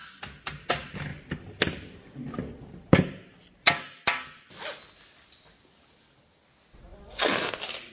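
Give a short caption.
Cordless drill driving screws into black aluminium screen-frame profiles in short runs.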